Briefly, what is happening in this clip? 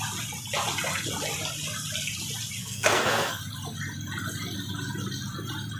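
Water pouring from pipes into a fish holding tank with a steady splashing.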